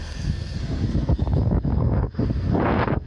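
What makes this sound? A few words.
wind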